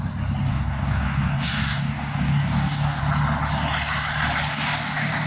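Background vehicle noise: a steady low engine hum, with road noise that grows louder over the second half.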